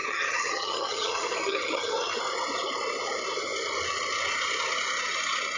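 Yanmar AG600 combine harvester running steadily as it cuts rice, a constant mechanical whir without rises or falls.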